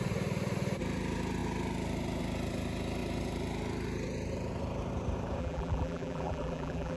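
Diesel engine of large farm equipment running steadily, its sound shifting from a rapid low pulsing to a steadier hum about a second in.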